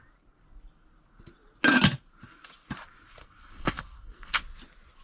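Cookware being handled: pots and utensils knocking and clattering, with one loud clatter about two seconds in and a few sharper knocks after it.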